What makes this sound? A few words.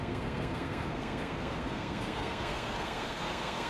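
subway train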